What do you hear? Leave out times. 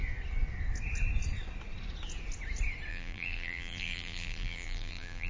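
Birds chirping and singing continuously in a dense chorus.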